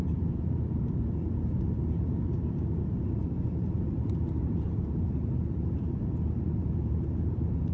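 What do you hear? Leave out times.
Steady, loud low drone inside the cabin of a Boeing 737-900ER in flight shortly after takeoff: its CFM56-7B engines and the airflow over the fuselage, heard from a window seat over the wing.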